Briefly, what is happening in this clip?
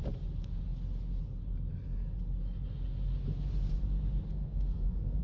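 Car driving along a snowy street, heard from inside the cabin: a steady low rumble of engine and road noise.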